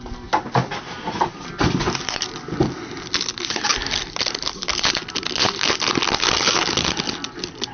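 A foil trading-card pack being torn open and crinkled by hand: a busy run of sharp crackles and rips, thickest in the middle and thinning out near the end.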